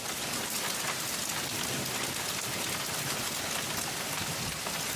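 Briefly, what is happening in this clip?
Steady rain falling through a thunderstorm, with low rumbles of thunder coming and going.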